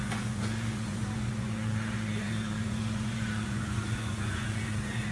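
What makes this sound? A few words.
machine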